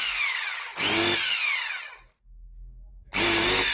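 A burned-out Makita 9554NB angle grinder's motor run in three short bursts, its whine falling in pitch through each one, while it arcs brightly at the brushes. A lower, quieter hum fills the gap before the third burst.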